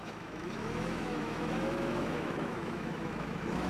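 JCB backhoe loader's engine working as the bucket digs, its pitch rising and then falling in the middle; a steadier lower hum comes in near the end.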